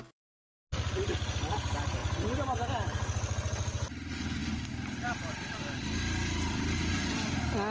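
Dirt bike engine running with a rapid, even beat after a short silence. It continues steadier after a cut about four seconds in, with voices talking over it.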